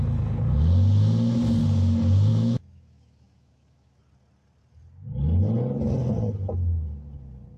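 Ford Mustang 4.0 V6 on a true dual exhaust with shorty headers and no H-pipe or X-pipe, revved while standing: loud rising and falling blips until an abrupt cut about three seconds in. Then a much quieter idle, and one more rev about five seconds in that climbs and falls away.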